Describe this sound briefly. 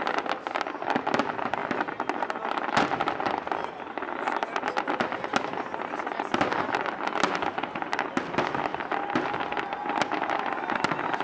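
Aerial fireworks display.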